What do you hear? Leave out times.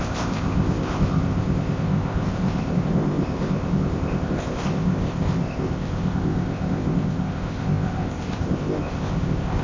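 Tram running along its track.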